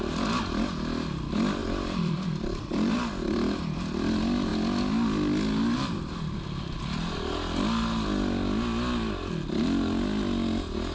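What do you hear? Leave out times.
Honda CRF450RX dirt bike's single-cylinder four-stroke engine, heard from on the bike while riding, revving up and down continuously as the throttle is opened and closed.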